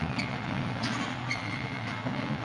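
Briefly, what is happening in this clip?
Badminton rally.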